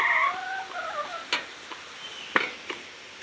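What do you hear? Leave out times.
Chickens calling.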